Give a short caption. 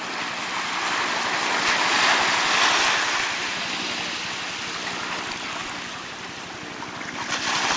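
Small waves washing up a sandy beach and around a large rock in the shallows, a rushing sound that swells and fades with each wash.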